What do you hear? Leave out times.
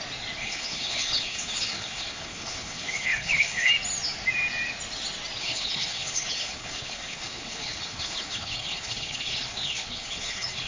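Birds chirping and calling on and off in short clusters, faint, over steady outdoor background noise.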